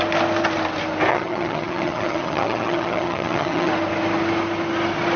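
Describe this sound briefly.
Diesel engines of a dump truck and a Komatsu hydraulic excavator running with a steady hum, as the excavator bucket scrapes soil from the raised steel tipper bed.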